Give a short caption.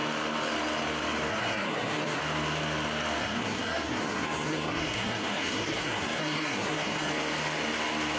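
Motorboat engine running at a steady speed: a constant hum over a steady rushing noise.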